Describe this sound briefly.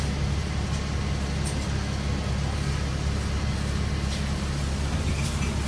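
City bus engine idling, a steady low rumble heard from inside the passenger cabin.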